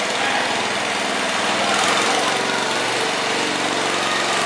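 Small garden tractor's engine running steadily under load as it pulls a sled down the track.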